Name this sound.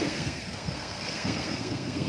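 ocean waves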